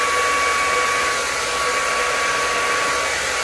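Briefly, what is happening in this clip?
Conair hair dryer running steadily on its cool setting, blowing a continuous rush of air with a thin steady whine in it.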